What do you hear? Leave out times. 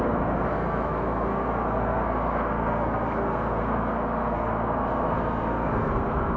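Engine of a high-pressure drain jetter running steadily while it jets water into a downspout drain blocked by roots.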